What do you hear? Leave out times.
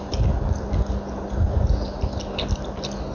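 A person chewing a mouthful of baked tuna mac and cheese, with soft low chewing thumps and a few faint clicks, over a faint steady hum.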